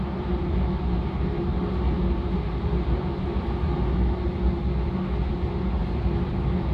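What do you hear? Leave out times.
Steady roar of a glass furnace's gas burner and blower, with a low hum at a few fixed pitches.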